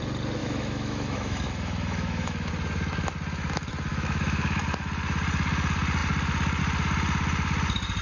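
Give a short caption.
Predator 212cc single-cylinder four-stroke engine in a mini ATV running under way.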